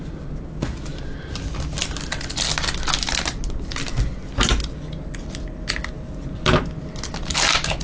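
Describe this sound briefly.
Foil wrapper of a Panini Select trading-card pack crinkling and tearing as it is worked open by hand, with a string of sharper crackles.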